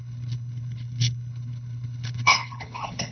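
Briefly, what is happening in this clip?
A wooden spoon and utensils clatter against a nonstick wok.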